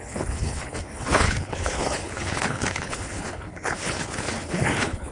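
Footsteps through forest undergrowth: feet brushing and crunching through low plants and leaf litter at a walking pace, in irregular strokes.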